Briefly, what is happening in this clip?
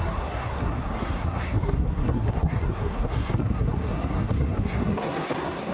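Wind buffeting a helmet-mounted camera's microphone as a bicycle rides along a busy road, a steady rush mixed with passing traffic.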